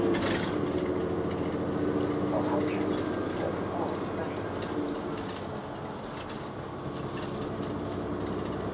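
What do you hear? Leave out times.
Cabin sound of a New Flyer XN40 compressed-natural-gas city bus under way, heard from the rear seats.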